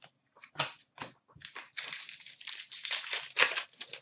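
A few sharp clicks, then a stretch of crinkling and tearing as a hockey card pack wrapper is ripped open and handled.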